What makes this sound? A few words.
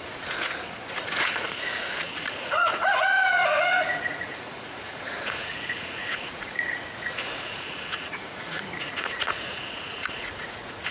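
rooster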